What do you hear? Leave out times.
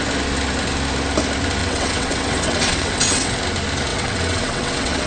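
Metal ladle stirring a pan of thin curry in an aluminium pan, with a few light scrapes against the pan and a faint sizzle, over a steady low hum.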